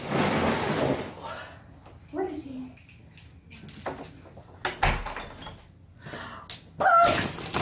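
A large cardboard box scraping as it is pushed across the floor, then a wooden front door shut with a single solid thud about four and a half seconds in.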